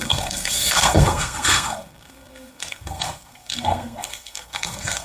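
Foil trading-card booster pack rustling and crinkling as it is torn open and the cards handled. The loudest rustle comes about a second in, followed by faint scattered clicks of cards being handled.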